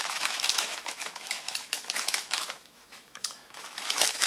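Plastic pouches crinkling as an MRE hot beverage bag is worked into the flameless ration heater sleeve, with a short lull about two and a half seconds in.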